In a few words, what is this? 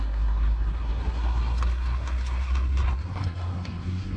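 wind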